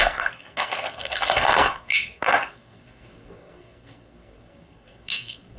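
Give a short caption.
Hands handling wool yarn and a small knitted piece on cloth.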